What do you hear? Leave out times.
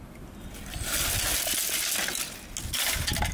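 Dry sticks and brushwood being gathered by hand from the ground: wooden sticks knocking and clattering together while twigs crackle and rustle.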